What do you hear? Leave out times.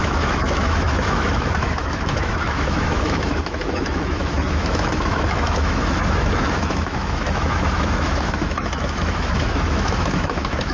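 Running noise of the 15-inch-gauge steam locomotive 'The Bug', heard close from a camera mounted on its injector pipe: a loud, steady rush of motion, wind and wheel-on-rail noise with a low rumble and irregular rattles, and no clear rhythm.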